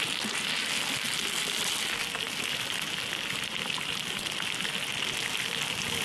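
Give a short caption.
Mussels in their shells sizzling and crackling on a wire grill rack, with scallion oil spooned over them. A steady hiss is dotted with small pops.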